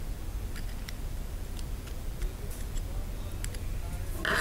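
Small parts being handled: a few faint scattered clicks, then a short louder rustle about four and a half seconds in.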